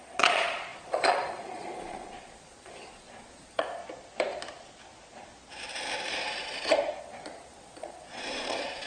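A few sharp knocks of wooden boards being set against each other on the workbench, then a marking knife scraping across the wood in two strokes as it scribes the tenon's baseline.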